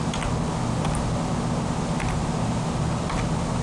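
Computer keyboard keystrokes: four separate clicks about a second apart, over a steady low hum.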